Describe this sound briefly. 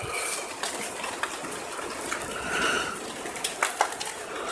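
Rain falling during a thunderstorm: a steady hiss with scattered sharp drips and taps.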